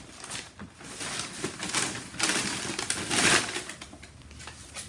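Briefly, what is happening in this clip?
Paper wrapping being crinkled, crumpled and pulled open by hand as a doll is unwrapped.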